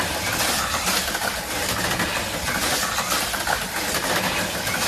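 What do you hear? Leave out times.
AFX Mega G+ Audi LMP HO slot car lapping Tomy AFX track: its small electric motor and gears give a steady high whir with light ticking, rising and falling a little as it goes round.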